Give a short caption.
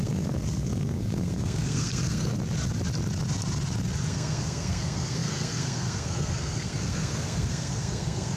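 Steady low rumble of wind buffeting the microphone.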